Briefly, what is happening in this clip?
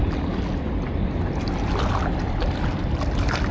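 Steady low rumble of wind on the microphone and moving water, with a few faint scattered ticks.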